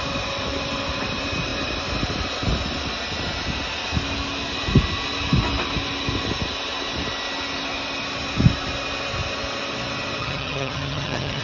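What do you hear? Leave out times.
Hobot window-cleaning robot's suction fan running steadily with a constant whine as the robot crawls over the glass.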